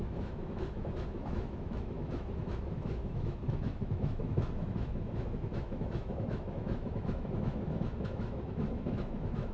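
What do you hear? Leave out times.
Passenger train running at speed, heard from an open coach window: a steady rumble of wheels on the rails with rapid clicks as the wheels cross rail joints.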